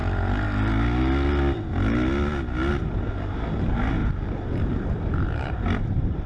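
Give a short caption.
ATV (quad) engine running hard from an onboard camera, its pitch rising and falling again and again as the rider accelerates, backs off and shifts over a rough dirt trail.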